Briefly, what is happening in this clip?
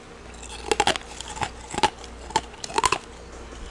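Chewing freezer frost close to a microphone.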